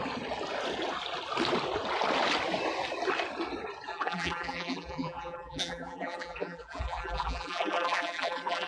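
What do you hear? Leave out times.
Shallow creek water running and trickling over gravel, with splashing as a hand rummages in the streambed and a few sharp clicks scattered through it.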